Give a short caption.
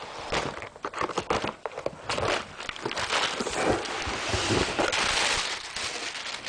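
A cardboard shipping box being opened and its crumpled packing material rustled and crinkled by hand, with many sharp crackles and handling knocks.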